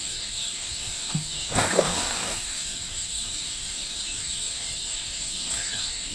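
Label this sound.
fish splash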